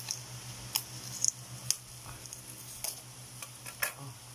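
Plastic stretch film being picked at and peeled off a fishing rod by hand: scattered small crackles and ticks of the plastic, over a steady low hum.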